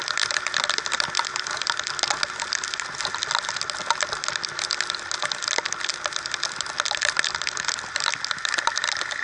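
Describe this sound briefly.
Heavy rain hitting a motorcycle-mounted camera: a dense, steady crackle of drops on the housing, over the hiss of water spray on a wet road.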